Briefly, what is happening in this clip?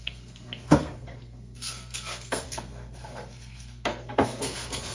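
Trigger spray bottle spritzing repeatedly into a washer tub in short hissing sprays, with hand rubbing and a few sharp knocks.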